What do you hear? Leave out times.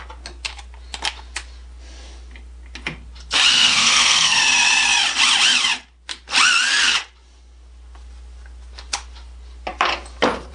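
DeWalt cordless drill boring pilot holes into a wooden block for lag screws.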